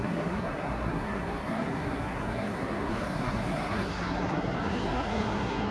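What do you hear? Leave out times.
A Mitsui Seiki VT-3A CNC machining center running: a steady machine noise with a faint hum.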